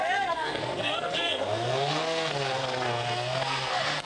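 Trials motorcycle engine revving: its note climbs over about a second, peaks, then holds steady at the higher pitch. Onlookers talk over the first part.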